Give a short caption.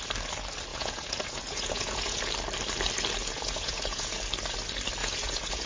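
Water spraying steadily from a small hose nozzle onto a muddy toy tractor and splashing onto the ground, fed by a small homemade electric water pump.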